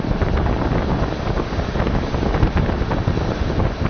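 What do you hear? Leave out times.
Steady wind rush buffeting the microphone over the low rumble of a passenger train rolling along the track.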